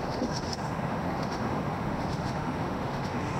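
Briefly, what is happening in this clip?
Steady low hum of distant road traffic, with many short, high bird chirps scattered over it.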